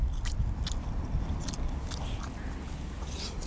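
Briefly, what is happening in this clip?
Close-up biting and chewing of crisply grilled mackerel eaten by hand, with short sharp clicks scattered through.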